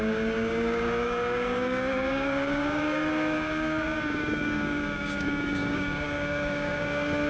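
BMW HP4's inline-four engine pulling hard in second gear, its pitch climbing steadily for about four seconds, dipping briefly, then holding high and creeping up again.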